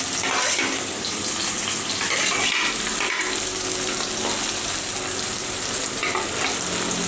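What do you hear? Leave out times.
Onions frying in hot oil in a kadhai, sizzling steadily, with a spoon scraping the pan in repeated strokes as it stirs them through cumin seeds and garlic.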